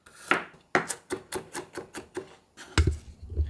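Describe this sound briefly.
Kitchen knife slicing garlic cloves on a wooden cutting board.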